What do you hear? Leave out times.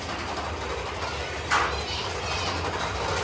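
Mine-train roller coaster running fast along its track, a loud steady rumble and clatter from the train.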